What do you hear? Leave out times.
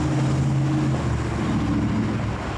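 Road traffic at a multi-lane intersection: cars and trucks passing with a continuous tyre and engine noise.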